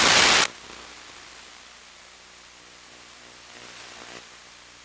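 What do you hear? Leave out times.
Static hiss on the audio channel of a 1.3 GHz analog FPV video link.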